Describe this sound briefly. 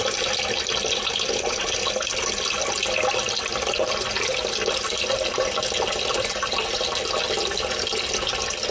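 Toilet tank refilling through its fill valve: a steady rush of running water into a large 3.5-gallon tank that is still filling.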